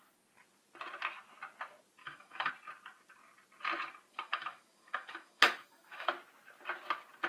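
Plastic Lego Technic parts clicking and rattling as a piece that came off the Unimog model is fitted back on. It is a series of small, irregular clicks, with one sharper snap a little before five and a half seconds in.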